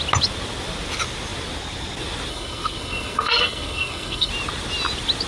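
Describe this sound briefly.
Outdoor ambience of small birds chirping and twittering, with a faint steady high tone behind.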